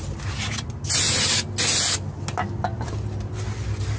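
Aerosol brake cleaner sprayed onto a new brake rotor in two short hissing bursts, starting about a second in, to strip the rotor's factory protective coating.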